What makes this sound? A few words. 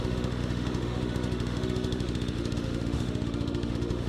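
chainsaw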